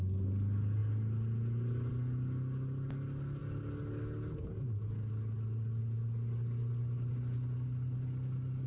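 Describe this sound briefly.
Stage 1 tuned 1.9 TDI ARL diesel of a four-wheel-drive VW Golf IV, about 180 hp, pulling hard under full acceleration, heard from inside the cabin. The engine note climbs slowly through each gear and drops briefly at each of about five manual gear changes.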